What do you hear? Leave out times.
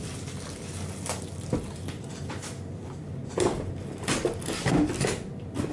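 Cardboard trading-card boxes being handled and set down, with scattered knocks and taps.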